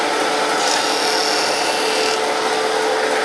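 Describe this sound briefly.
Landis surface grinder running with a steady motor and wheel hum as its reciprocating table carries straight edge castings under the grinding wheel.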